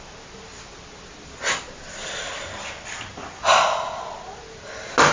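A man breathing heavily through the mouth, three breaths in all: a short one about one and a half seconds in, a longer sighing breath out near the middle, and a sharp, loudest breath near the end.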